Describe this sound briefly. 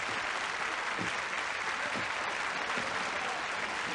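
A hall full of banquet guests applauding, a steady, even clapping that carries on without a break.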